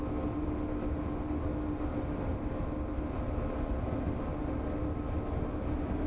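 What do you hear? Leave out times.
Running sound inside a JR 115 series 1000-subseries electric train, recorded in motor car MoHa 114-1181: a continuous, even rumble with a steady hum.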